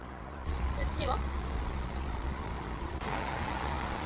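Road traffic on a busy city street: a steady low rumble of passing cars and buses, growing louder about half a second in.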